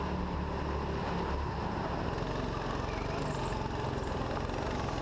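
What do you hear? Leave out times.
Go-kart's small petrol engine running hard, its pitch rising and falling as the kart slows for corners and accelerates out of them.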